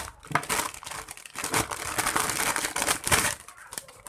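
Thin clear plastic packaging bag crinkling and rustling in irregular bursts as it is opened and a skipping rope is pulled out of it, loudest a little after three seconds in.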